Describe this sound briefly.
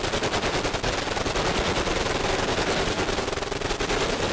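Dual-mounted M240 7.62 mm machine guns firing long, unbroken bursts of rapid automatic fire.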